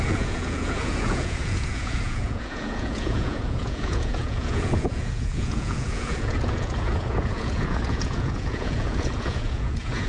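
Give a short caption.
Wind buffeting the microphone of a mountain biker's camera, with the steady rumble of the bike rolling down a dirt singletrack.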